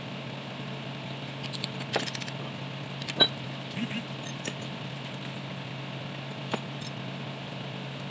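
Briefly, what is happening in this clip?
Metal hand tools, a wrench and socket extension, clinking and clattering against a diesel tractor engine block as it is worked on. The clinks come scattered.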